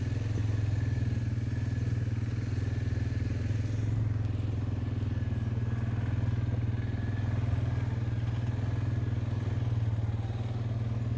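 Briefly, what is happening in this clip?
ATV engine running steadily at low speed as it travels along, a constant low drone that barely changes.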